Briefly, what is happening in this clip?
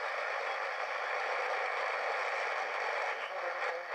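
Old portable radio receiver's speaker giving out a steady hiss of static.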